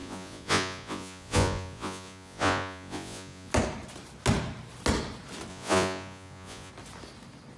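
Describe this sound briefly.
Gloved kickboxing strikes landing on focus mitts.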